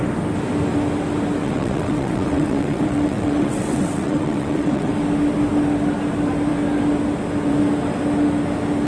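Steady machinery din of industrial drum washing machines in a denim wash plant, with a constant low hum and a brief hiss about three and a half seconds in.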